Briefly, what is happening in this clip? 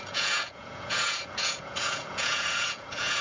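Lathe chisel scraping and cutting into a spinning wooden blank.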